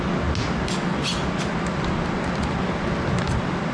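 Light clicks and taps of a hex screwdriver and fingers working screws on a small FPV drone's frame and plastic prop guard, with one sharper click about half a second in and a few lighter ones after, over a faint steady hum.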